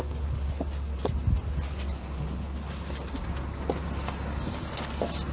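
Steady low background rumble with scattered small clicks and knocks, typical of a phone being handled or bumped while it records.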